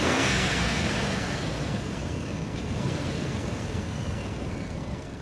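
Plastic toy mini truck's flywheel gearing whirring as it is pushed and rolls across a hard floor: a high whine that falls slowly as the truck coasts, with a rushing rolling noise. About two and a half seconds in it is wound up again, the whine rising quickly, then dying away.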